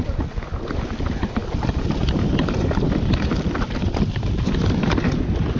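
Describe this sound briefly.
Mountain bike descending a rocky gravel trail: wind rushing over the microphone, tyres crunching on loose stones and the bike rattling and knocking over rocks the whole way.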